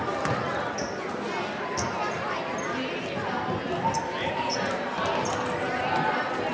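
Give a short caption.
A basketball being dribbled on a gym's hardwood court, bouncing repeatedly, under the steady chatter and shouts of players and spectators, all echoing in a large gym.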